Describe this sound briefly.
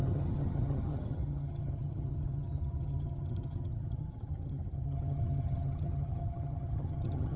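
MAZ-203 city bus heard from inside the cabin while driving: a steady low engine and road rumble, with a whine that rises, holds and falls several times as the bus speeds up and slows.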